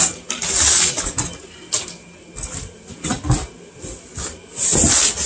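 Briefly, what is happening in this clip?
Rustling and scraping of packaging as a cardboard shipping box is handled and opened, in irregular bursts.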